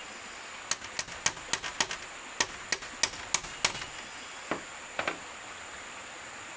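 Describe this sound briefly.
A claw hammer drives a nail into bamboo slats.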